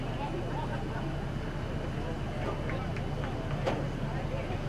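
Open-air soccer field ambience: a steady low hum, faint distant shouts from players, and one sharp knock about three and a half seconds in.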